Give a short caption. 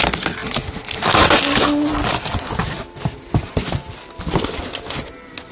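Packaging being handled during an unboxing.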